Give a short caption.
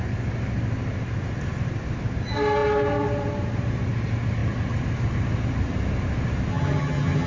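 A locomotive-hauled train approaching.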